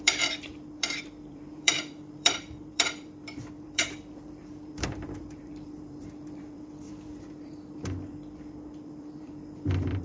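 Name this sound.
cutlery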